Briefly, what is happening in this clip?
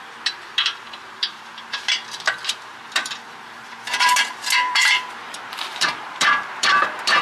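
Socket ratchet clicking as the lower 15 mm bolt of a rear brake caliper support bracket is wound out.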